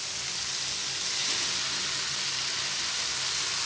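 Chopped vegetables (carrot, capsicum, peas, onion) sizzling in hot oil in a metal pan: a steady frying hiss.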